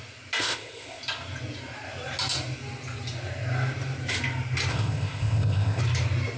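Four sharp clicks roughly two seconds apart, the first the loudest, over a low hum that grows louder partway through.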